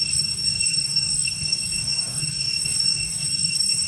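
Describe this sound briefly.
Steady, high-pitched drone of cicadas, holding one unbroken ringing tone, over a low rumble.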